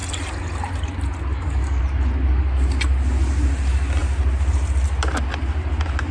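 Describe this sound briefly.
Water poured from a plastic water jug into a metal camping pot.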